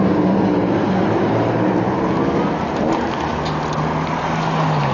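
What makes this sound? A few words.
vehicle engine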